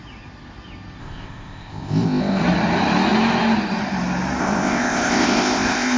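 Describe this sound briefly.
Ram 1500 TRX's supercharged 6.2-liter V8 revving hard in a burnout, its pitch rising and falling again and again, with the rear tires spinning and squealing against the pavement.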